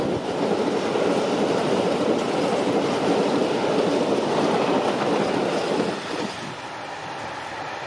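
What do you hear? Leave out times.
Train of empty flat freight wagons rolling past close by on the rails.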